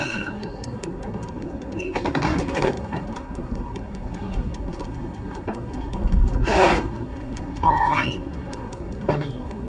Innerstaden, Visby, Sweden - Harbor squeak
Squeaking metal constructions in Visby harbor. Flag masts are ticking on background.
26 October 2014, ~17:00